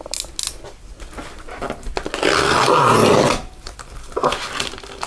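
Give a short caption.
Black plastic wrapping on a cardboard box being slit with a craft knife and peeled back, crinkling and tearing in irregular bursts.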